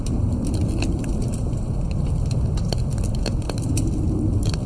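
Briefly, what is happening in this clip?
Wood fire crackling in a fireplace, with constant small pops and snaps, over a low wind that swells and dies away in slow waves.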